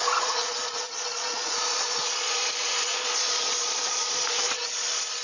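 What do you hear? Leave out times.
Vacuum cleaner running with a steady whine, its bare hose end sucking up loose hay and dragged over the plastic floor of a guinea pig cage.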